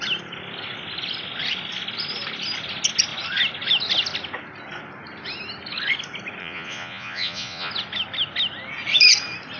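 Blue masked lovebird chattering: a string of quick, high chirps and short squeaks that rise and fall, with one louder, harsher call about nine seconds in. A faint steady high tone runs underneath for the first few seconds.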